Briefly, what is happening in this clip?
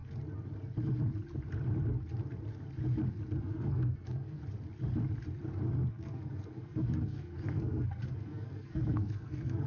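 Water rushing along the hull of a racing double scull under way, with wind on a deck-mounted microphone.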